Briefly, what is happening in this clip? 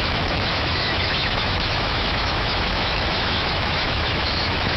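Steady, even hiss of open-air rural ambience with no distinct event in it.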